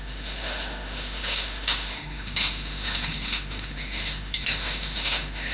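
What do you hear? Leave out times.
Metal spoons clinking now and then against ceramic bowls, with the rustle of thin flatbread being torn into a bowl of broth.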